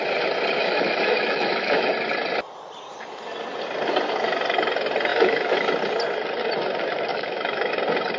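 Dubbed-in sound of old motor car engines running, a steady dense din that breaks off abruptly about two and a half seconds in and fades back up over the next second or two.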